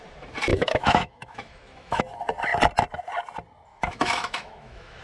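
Handling noise: irregular knocks, clicks and rattles in short clusters, stopping about a second before the end.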